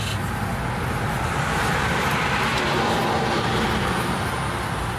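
A vehicle passing on a nearby road: a steady hiss of traffic noise that swells to a peak about three seconds in and then fades away.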